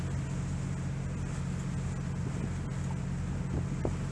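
Longtail boat's engine running steadily with a constant low hum while the boat is underway, over a steady rushing noise of water and wind.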